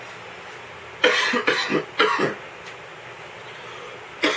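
A man coughing after inhaling smoke from a small bong: three coughs in quick succession about a second in, then one more near the end.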